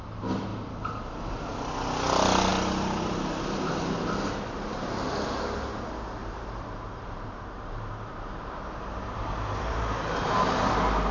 chome nezu, tokyo - street window